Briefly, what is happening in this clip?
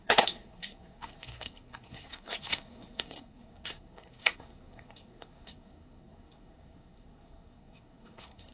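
Crinkling plastic packaging and small clicks as a coin ping tester is handled.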